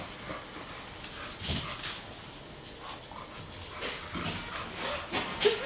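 Pug whimpering briefly a couple of times, with a soft thump a little under two seconds in and a few faint taps.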